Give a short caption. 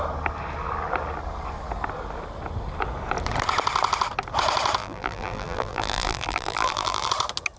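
Airsoft guns firing in a game.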